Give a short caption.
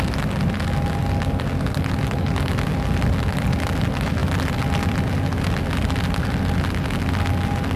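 Rain and wind buffeting the microphone: a steady low rumble sprinkled with small raindrop ticks.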